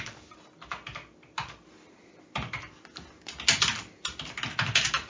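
Typing on a computer keyboard: short runs of keystrokes broken by pauses, the busiest run in the second half.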